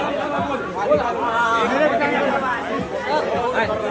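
Crowd chatter: many voices of a tightly packed group talking over one another at once, with no words standing out.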